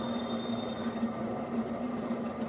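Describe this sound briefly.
Potter's wheel spinning, with a steady rumbling hum and a faint high whine that comes and goes, while wet clay is shaped on it.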